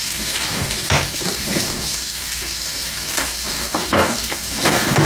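Kitchen clatter: a handful of sharp knocks and clacks as things are handled and unpacked from a plastic box on the counter, over a faint steady hiss.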